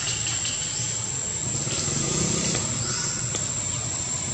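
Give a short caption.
Outdoor ambience dominated by a steady, high-pitched insect drone, with a few short rising calls over it and a low rumble underneath.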